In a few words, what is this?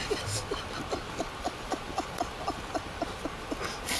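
blowing on tinder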